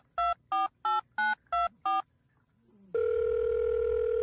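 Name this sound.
telephone keypad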